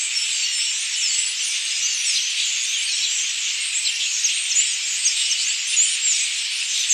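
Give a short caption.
Steady, dense high-pitched chirring of an insect chorus, made of countless rapid chirps with no low sound beneath it.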